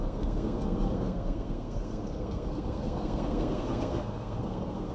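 Steady low rumble of a moving car heard from inside the cabin: road and engine noise.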